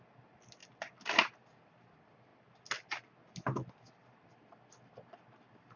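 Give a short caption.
Small card boxes being handled, picked up and set down: scattered clicks, taps and short scraping rustles.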